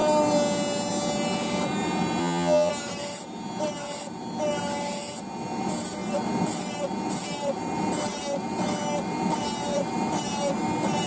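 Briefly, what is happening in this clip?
Electric nail drill running with a dust extractor fan, a steady motor whine and hum.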